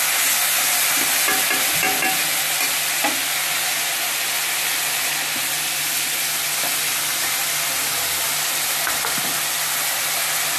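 Spice masala in mustard oil with a little added water sizzling and bubbling steadily in a wok as the water comes to the boil. A few light knocks of a spatula on the pan come about one and a half seconds in and again near the end.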